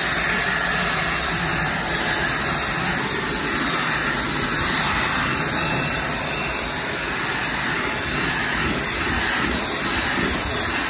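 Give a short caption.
Cordless drill running a brush attachment, the bristles scrubbing lathered fabric cleaner into a cloth car seat with a steady whirring scrub. This is the agitation stage of the cleaning, before the seat is extracted.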